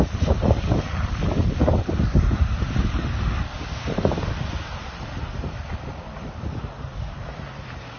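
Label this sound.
wind noise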